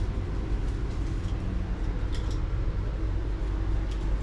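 Steady low rumble of the Northern Explorer passenger train running, heard from inside a carriage, with a few faint light clicks about two and a half seconds in.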